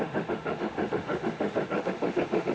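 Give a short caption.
Large-scale garden-railway model steam locomotive running with a train of boxcars, its chuffing a fast, even rhythm that grows louder as it comes closer.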